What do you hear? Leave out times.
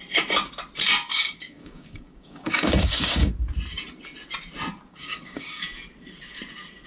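Metal tools and small engine parts clinking and clattering as a motorcycle engine is taken apart.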